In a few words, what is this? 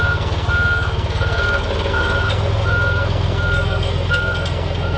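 backup alarm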